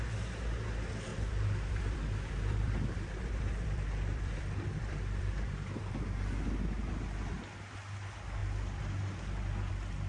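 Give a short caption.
Motorboat under way: a low rumble with wind buffeting the microphone and water rushing past the hull.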